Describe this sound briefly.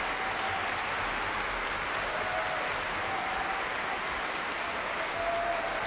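Concert-hall audience applauding, a dense, steady clapping that swells in at once and holds at an even level.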